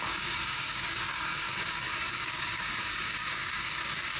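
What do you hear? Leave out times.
Glass electric kettle heating water and melting ice, giving a faint, steady sizzling hiss as it works toward the boil.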